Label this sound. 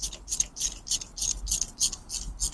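ratchet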